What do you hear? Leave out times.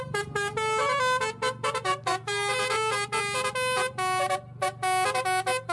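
Bus telolet horn, a Basuri-type multi-trumpet air horn, playing a fast tune of short notes stepping up and down in pitch, with a steady low hum underneath.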